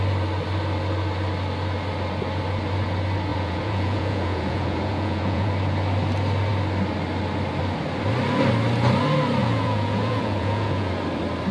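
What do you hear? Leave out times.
A sports car's engine revving and accelerating away, its pitch rising and falling through gear changes.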